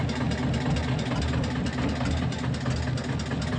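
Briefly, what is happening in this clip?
Fishing boat's engine running steadily at idle, an even low pulsing drone with no change in speed.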